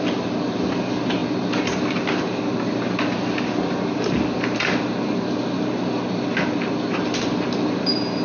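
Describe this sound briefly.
Two kittens scuffling around a cardboard scratcher on a tile floor: scattered taps, scratches and soft thumps from paws and claws.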